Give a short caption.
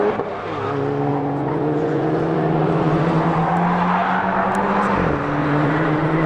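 Car engine accelerating hard out of a corner.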